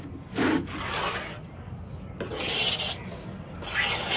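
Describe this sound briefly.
Flour batter being stirred and mixed with milk in a pot: a series of rasping, scraping strokes.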